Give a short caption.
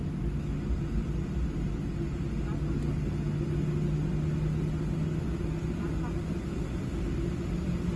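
Boeing 737-700 with its CFM56 engines at taxi power, heard from inside the cabin.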